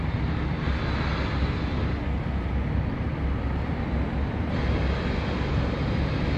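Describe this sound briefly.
Wind rumbling and buffeting on the microphone, over a steady outdoor hiss of distant road traffic.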